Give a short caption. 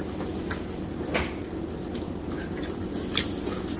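Close chewing and lip-smacking while eating by hand, with scattered short clicks of fingers and food on a plate, over a steady low hum.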